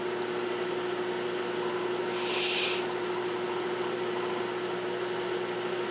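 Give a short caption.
Sharp Carousel microwave oven running mid-cycle: a steady hum with one constant droning tone.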